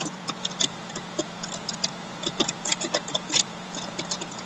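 Computer keyboard keys clicking in quick, irregular runs as words are typed, over a faint steady low hum.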